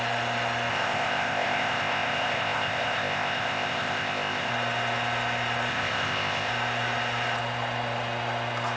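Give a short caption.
Engine lathe at 320 rpm, running in reverse while an inverted half-inch high-speed-steel form tool cuts a large undercut in 316 stainless steel lubricated with WD-40. It makes a steady mechanical whine with several held tones.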